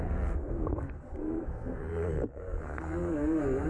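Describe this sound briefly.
Enduro dirt bike engine at full race effort, its pitch climbing and falling constantly as the throttle is worked and gears change.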